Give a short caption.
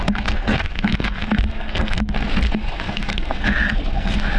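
Water rushing and spraying past a surfboard riding a wave, heard on a fisheye action camera held just above the surface.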